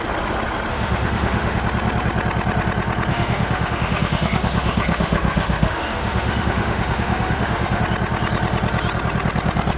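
Tractor engine chugging steadily with a fast, even beat, with a few high chirps over it in the middle.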